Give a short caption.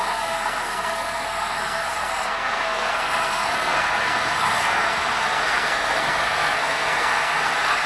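Sawmill band saw running steadily and cutting lengthwise through a large meranti log on a rail-mounted log carriage, with a constant whine over the cutting noise.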